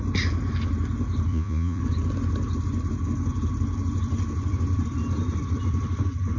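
A horse's hooves padding on soft arena dirt, over a steady low rumble; the hoofbeats pick up near the end as the mare moves off into a lope.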